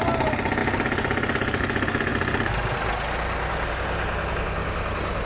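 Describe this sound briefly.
Compressed-air hammer breaking rock, a loud rapid steady hammering, with an engine running underneath.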